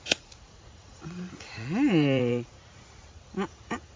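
A single sharp snip of hoof trimmers cutting through a goat's hoof, followed about two seconds in by a drawn-out vocal sound that rises and then falls in pitch, and two short voice sounds near the end.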